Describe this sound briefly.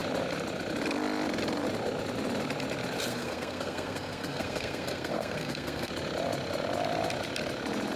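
KTM 300XC two-stroke dirt bike engine, heard from on board, revving up and dropping back again and again as it is ridden along rough single track. Knocks and rattles from the bike over the bumpy trail run through it.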